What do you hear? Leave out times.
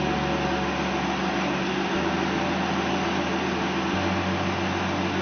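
Tractor engine running steadily while its hydraulics raise and lower a double link trencher plow.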